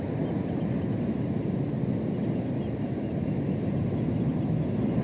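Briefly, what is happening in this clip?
Ocean surf breaking on a sandy beach.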